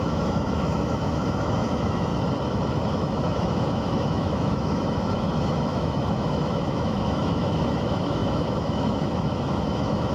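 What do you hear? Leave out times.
Propane gas torch burning with a steady loud rushing hiss as its flame heats steel rebar for bending.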